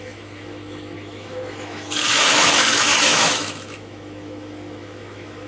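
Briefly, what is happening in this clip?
Sewing machine stitching a corset panel seam in four short runs.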